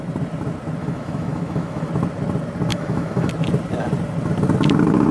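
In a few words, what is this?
motorcycle engine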